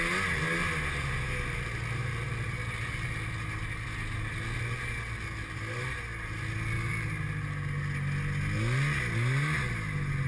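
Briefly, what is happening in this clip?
Snowmobile engine running under way, revving up and down several times with sharp rises and falls in pitch.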